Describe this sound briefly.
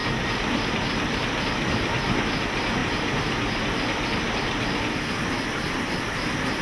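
Steam-powered sawmill machinery running steadily: a dense mechanical clatter with hiss.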